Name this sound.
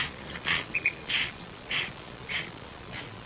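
dog breathing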